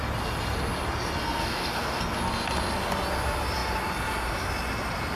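Wind noise on the microphone, with the faint whine of an electric RC stunt plane's motor and propeller passing overhead, its pitch shifting a little midway. A single sharp click about two and a half seconds in.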